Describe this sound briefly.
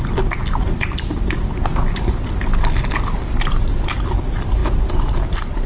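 Close-miked biting and chewing of sweet potato and cassava balls by two people, with many short, crisp mouth clicks throughout.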